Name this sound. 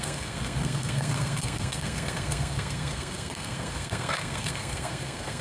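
rain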